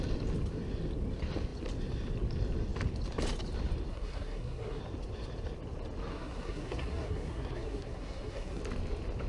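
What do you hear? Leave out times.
Mountain bike riding fast down a dirt forest trail: a steady low rumble of tyres on dirt and air rushing past the camera, with the bike rattling and a few sharp knocks over bumps.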